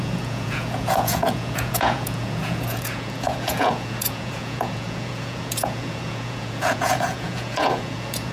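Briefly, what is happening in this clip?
Kitchen knife knocking on a cutting board in sharp, irregular clicks and knocks, with a few light clinks, over a steady low hum.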